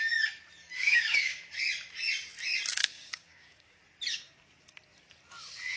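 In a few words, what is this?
parrot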